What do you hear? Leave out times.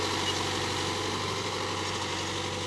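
Mahindra Yuvo tractor's diesel engine running steadily under load as it pulls a tine cultivator through the soil.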